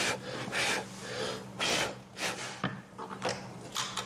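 Screws being hand-threaded into the table's pre-drilled holes during furniture assembly, with parts and hardware handled: a string of short scrapes and knocks, about seven in four seconds.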